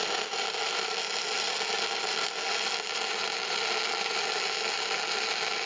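Gasless flux-cored MIG welding arc at about 18 V and 160 A, a steady dense crackle and sizzle as the wire burns into a steel plate, cutting off at the end. It is run with the standard nozzle fitted, which the makers say disturbs the flux's shielding of the weld.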